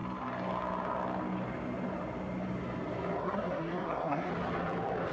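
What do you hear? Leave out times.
Low-flying Mi-8-family military helicopter passing over.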